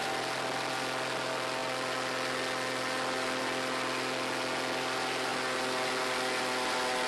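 Airboat's engine and propeller running steadily at speed: a loud, even engine drone with a rushing hiss over it.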